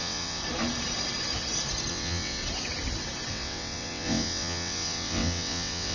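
Steady hiss of steam from Hunslet saddle tank steam locomotive NCB No. 49, with a brief knock just before the end.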